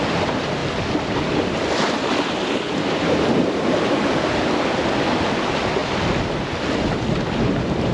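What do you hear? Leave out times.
Steady rush of wind and sea on a sailboat underway offshore: wind buffeting the microphone over waves and water rushing past the hull, with no engine heard.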